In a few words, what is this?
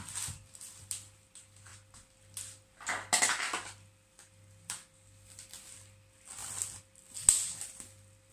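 cling film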